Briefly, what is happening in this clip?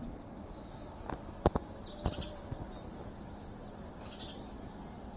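Birds chirping outdoors.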